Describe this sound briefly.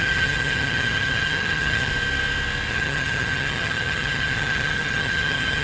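Light helicopter's engine and rotor heard from inside the cockpit.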